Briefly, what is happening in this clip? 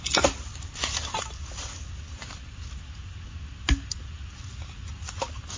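Hatchet chopping and splitting a dry piece of 2x4 lumber into kindling: sharp wooden knocks at irregular intervals.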